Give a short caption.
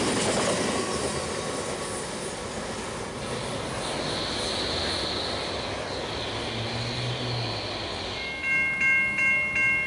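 Double-stack intermodal freight cars rolling past with steady wheel and rail noise.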